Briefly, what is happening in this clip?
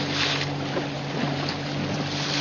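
Engine of a small motorboat running steadily.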